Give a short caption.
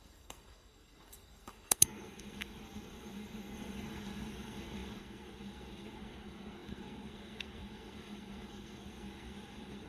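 Two sharp clicks.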